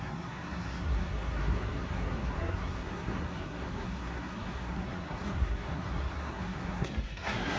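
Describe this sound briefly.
A military rocket-launcher truck's engine runs steadily while the launcher raises its rocket pod.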